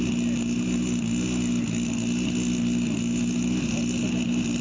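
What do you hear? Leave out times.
A vehicle engine running steadily at idle, close by, its pitch holding level without revving.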